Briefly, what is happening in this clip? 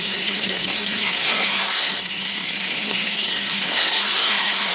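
Centrifugal juicer motor running at a steady high whine with a dense grinding noise as grapes are shredded, louder in patches when fruit is pushed through.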